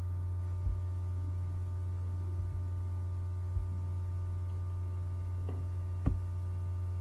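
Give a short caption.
Steady low electrical hum with fainter steady tones above it, broken by a few sharp, scattered computer-mouse clicks.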